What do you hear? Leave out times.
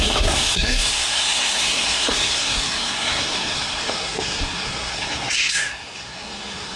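Bolts and lock nuts being handled on a bellhousing.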